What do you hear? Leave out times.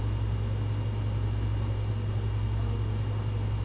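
A steady, loud low hum with a faint hiss above it, unchanging throughout, like room machinery running.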